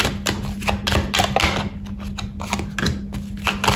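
A deck of oracle cards being shuffled by hand in two stacks: a run of light, irregular clicks and flicks of card against card, quieter for about a second in the middle. A faint steady low hum lies underneath.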